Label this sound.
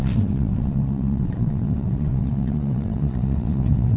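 car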